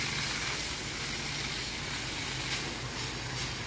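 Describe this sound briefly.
Jet of water from a fire hose hissing steadily as it sprays onto and washes a wet asphalt road, with a steady low hum underneath.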